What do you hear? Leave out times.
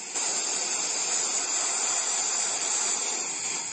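High-pressure air hissing out of the bleed valve on a scuba-cylinder fill adapter, venting the fill hose to a PCP air rifle after charging. The hiss.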